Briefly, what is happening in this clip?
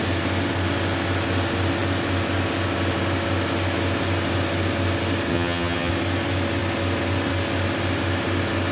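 Boat's inboard diesel engines, the Volvo Penta TAMD74EDC, running steadily, heard loud and close from the open engine room with a deep, even drone.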